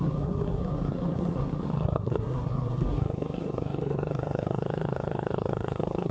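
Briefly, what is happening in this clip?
Racing lawn mower's engine running hard at steady high revs, heard from the driver's seat.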